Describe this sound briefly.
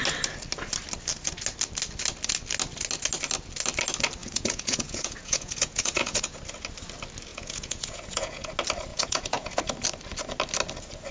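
Syrian hamster gnawing on a pen.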